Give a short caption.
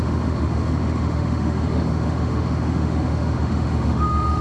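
The Cummins ISC straight-six diesel of a 1999 Nova Bus RTS transit bus, heard from on board, running steadily under way.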